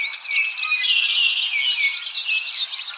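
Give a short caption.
Many small birds chirping and trilling, their calls overlapping without a break.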